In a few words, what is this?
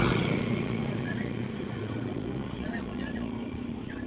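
vehicle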